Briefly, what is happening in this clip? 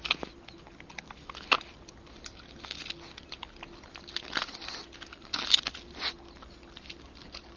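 Shiba Inu gnawing and crunching boiled chicken carcass bones left from making stock: sharp crunches at irregular intervals, with short quieter pauses between bites.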